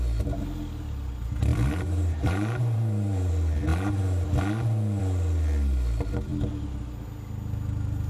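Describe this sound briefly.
Vauxhall Corsa VXR's 1.6-litre turbocharged four-cylinder engine through a two-piece Remus aftermarket exhaust, heard at the tailpipe. It idles steadily.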